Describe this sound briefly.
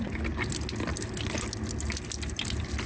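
Spring water pouring from a spout and splashing as vegetables are rinsed under it by hand, with scattered sharp knocks and clicks.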